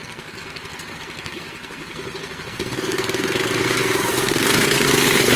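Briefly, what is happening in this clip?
ATV and mini-truck engines idling.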